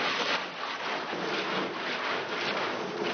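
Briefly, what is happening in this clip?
Water splashing and running in a stainless-steel sink as live clams are tipped from a mesh bag into a plastic basket and stirred by hand, the shells clattering against one another.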